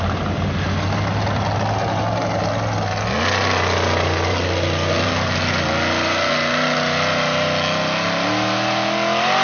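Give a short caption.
Mega truck's engine revving hard, the pitch swinging up and down with repeated throttle blips.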